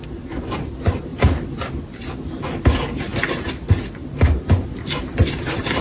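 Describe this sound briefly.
Wire whisk beating cake batter by hand in a mixing bowl: fast, irregular clicking and tapping against the bowl. It opens with one sharp knock, the loudest sound here.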